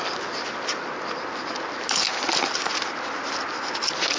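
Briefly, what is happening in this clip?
Scattered scuffs and sharp knocks of footsteps and handling on a concrete riverbank, over a faint steady hiss.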